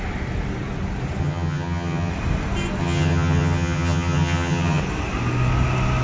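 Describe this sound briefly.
Steady low rumble of car traffic and idling engines.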